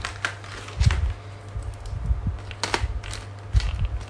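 Hands sorting through colouring supplies: scattered light clicks and rattles with a few soft knocks, over a steady low electrical hum.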